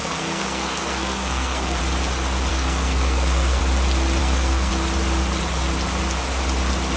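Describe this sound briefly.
Steady rain, an even hiss.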